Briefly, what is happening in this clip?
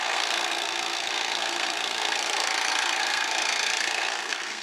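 Benchtop scroll saw running, its fine reciprocating blade cutting through thin plywood as the piece is fed and turned by hand. The cutting noise grows louder for stretches and eases off in between.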